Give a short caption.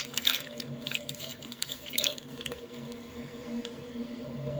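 Thin plastic carrier bag crinkling in short faint rustles as a cat shifts inside it.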